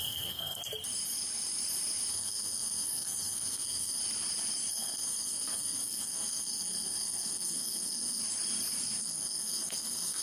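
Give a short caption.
Steady chorus of insects shrilling in several high, unbroken lines, one of them with a fast even pulsing.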